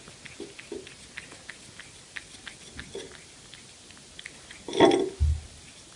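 A cat licking an empty ribbed glass dish: a run of faint, quick wet tongue clicks, with one louder scrape and thump about four and a half seconds in.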